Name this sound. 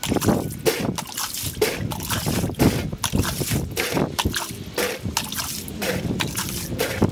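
water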